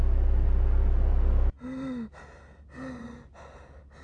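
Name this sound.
breathing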